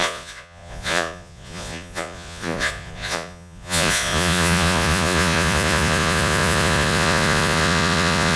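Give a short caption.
Pull-started Predator 212 single-cylinder four-stroke engine on a mini bike.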